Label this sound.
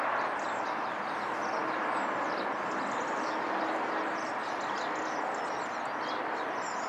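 jet airliner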